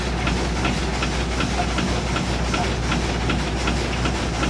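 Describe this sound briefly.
The 1904 triple-expansion steam engine of the steamship Virginia V running at about 150 rpm. Steady hiss of steam over a low hum, with an even, rapid ticking clatter from the rods and valve gear.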